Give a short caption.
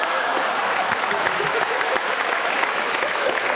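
Live audience laughing and applauding after a punchline: a steady, dense wash of clapping that sets in suddenly, with a few voices rising out of it.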